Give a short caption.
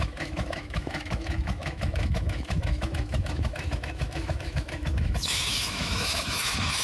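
Homemade bicycle steam engine chuffing in a rapid, even rhythm as it runs.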